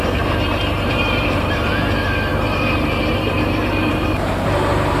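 Truck engine running steadily while driving, a constant low drone heard from inside the cab. Its tone shifts slightly about four seconds in.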